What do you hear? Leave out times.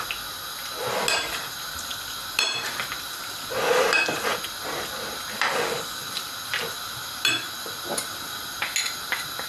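Metal spoon clinking and scraping against a porcelain plate while tossing floured strips of beef liver.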